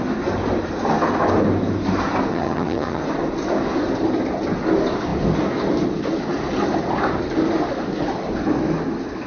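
Water splashing and sloshing as a caver crawls on hands and knees through a shallow cave stream over cobbles: a continuous uneven wash with small swells throughout.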